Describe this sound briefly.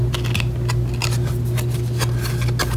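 Football trading cards being handled and flipped through by hand: scattered light clicks and slides of card stock, over a faint steady low hum.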